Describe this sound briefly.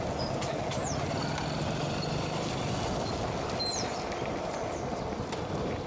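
Several motor scooters and motorcycles running along in a group.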